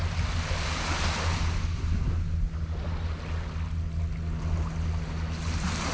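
Small waves washing onto a sandy beach, the hiss swelling about half a second in and again near the end, over a steady low hum.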